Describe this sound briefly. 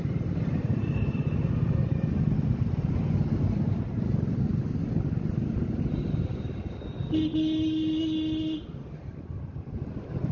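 Motorcycle running in city street traffic, with vehicle horns honking.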